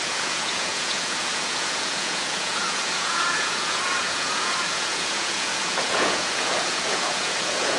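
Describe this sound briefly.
Steady rushing noise like running water.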